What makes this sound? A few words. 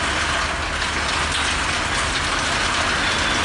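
rain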